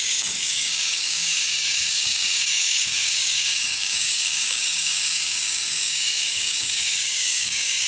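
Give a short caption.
K'NEX stepper ball lift running: its plastic rods, connectors and stepping carts clicking and rattling continuously as the motor drives them.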